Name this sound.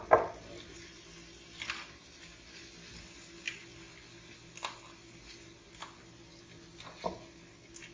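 spatula scraping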